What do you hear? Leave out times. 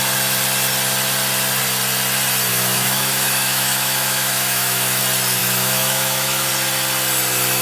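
Wood-Mizer LX150 portable bandsaw mill's engine running at idle.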